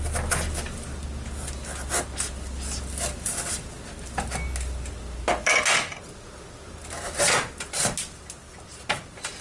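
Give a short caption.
Large kitchen knife cutting a tough carnival squash on a cutting board: repeated sharp knocks of the blade against the board and short rasping scrapes as it forces through the hard rind and firm flesh.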